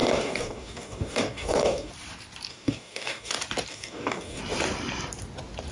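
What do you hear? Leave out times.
Puppies suckling from their mother: faint, irregular clicking and mouth noises, with a few louder clicks now and then.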